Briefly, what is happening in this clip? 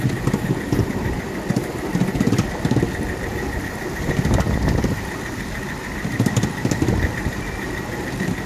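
A miniature railway locomotive running along its track with a passenger car behind it: a continuous rumble of wheels on rail with scattered clicks and knocks from the rail joints, and a thin, steady, high whine over it.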